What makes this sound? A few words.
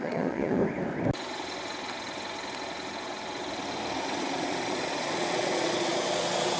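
thunder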